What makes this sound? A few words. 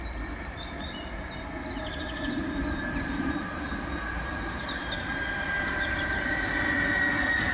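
train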